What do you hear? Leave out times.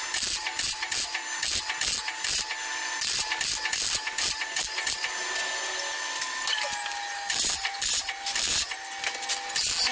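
MIG (semi-automatic) welder arc crackling and sizzling as a steel muffler pipe seam is stitch-welded.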